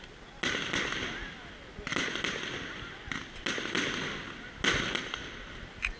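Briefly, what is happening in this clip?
Aerial firework shells bursting overhead in a fireworks display.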